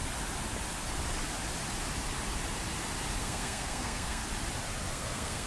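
Steady rush of a waterfall's falling water, an even, unbroken noise.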